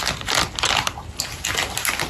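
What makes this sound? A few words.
plastic wrapper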